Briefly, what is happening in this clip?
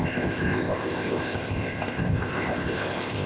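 Container freight train's flat wagons rolling past, a steady rumble with wheel clatter on the rails and a steady high ringing over it.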